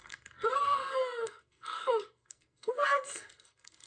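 A young woman's excited, high-pitched wordless exclamations: three drawn-out vocal sounds, the first and longest about half a second in. Faint small clicks of the plastic capsule and its wrapping are heard between them.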